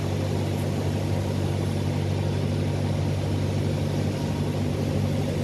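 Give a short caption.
Cessna 172's piston engine and propeller droning steadily, heard from inside the cockpit on final approach to a grass airstrip.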